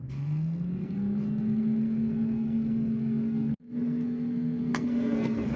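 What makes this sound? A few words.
air fryer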